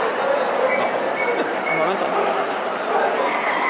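Dogs yipping and barking over the steady babble of a large indoor crowd, with a few short high yips in the first half.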